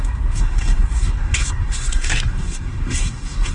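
Tarot cards being handled and shuffled: scattered light papery flicks and rustles over a steady low rumble.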